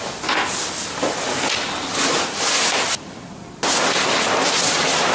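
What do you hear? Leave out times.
Soft, irregular rustling of a Protest Warrior ski shell jacket's fabric as the arms swing and stretch, with a few louder swishes.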